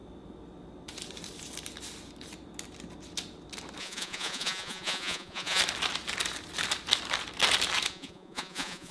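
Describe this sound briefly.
Parchment paper rustling and crinkling in irregular bursts as hands lift and handle a layered sponge cake strip on it.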